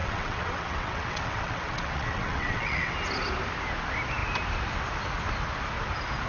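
Outdoor ambience: a steady low rumble and hiss, with a few faint, short high chirps around the middle.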